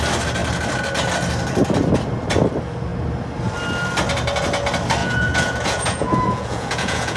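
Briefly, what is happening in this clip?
Liebherr 984 crawler excavator moving on a steel lowbed trailer: its diesel engine runs steadily under the clank of its tracks, with many short high squeaks and knocks.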